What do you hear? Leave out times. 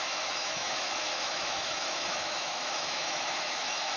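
Boeing 777 jet engines during touchdown and rollout: a steady, even rush of jet noise with no distinct tones, unchanging in loudness.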